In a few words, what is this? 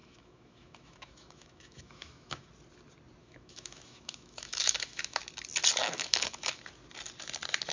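card pack wrapper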